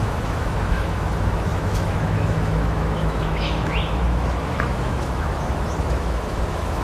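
Outdoor ambience: a steady low rumble of wind on the microphone, with a few short bird chirps around the middle.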